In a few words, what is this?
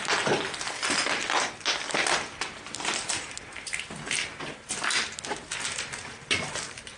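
footsteps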